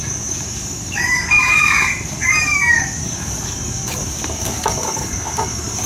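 A rooster crowing once, starting about a second in and lasting about two seconds in two parts. A steady high insect drone, likely crickets, runs under it, and there is a single sharp click near five seconds.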